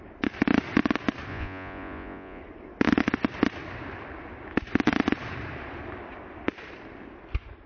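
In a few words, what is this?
fireworks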